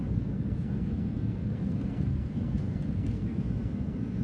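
Steady low rumble of a Boeing 737-700 airliner's engines and rushing air, heard from inside the passenger cabin during the descent to land, with a faint steady whine above it.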